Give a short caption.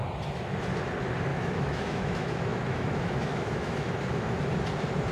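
New York City subway train approaching through the tunnel.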